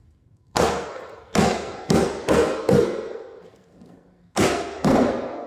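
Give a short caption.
Hammer driving the nails of wooden carpet tack strip into the subfloor: runs of quick, sharp blows.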